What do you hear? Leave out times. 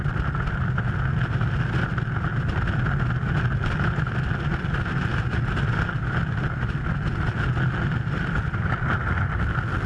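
Loud, steady rush of freefall wind buffeting a skydiver's camera microphone.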